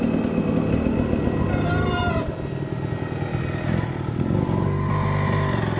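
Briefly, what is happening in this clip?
Two-stroke dirt bike engine being ridden over a trail.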